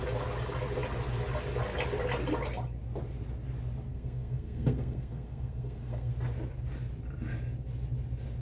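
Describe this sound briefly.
Bathroom sink tap running while the face is rinsed after a shave.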